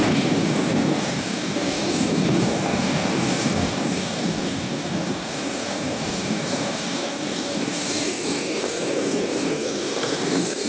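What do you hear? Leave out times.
Jet engines of an Alaska Airlines Boeing 737-900ER, its CFM56 turbofans, running with the aircraft on the ground.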